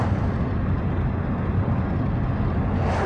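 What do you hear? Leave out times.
Steady in-cabin road and wind rumble of an Opel car cruising at highway speed, with a few brief whooshes spread through it.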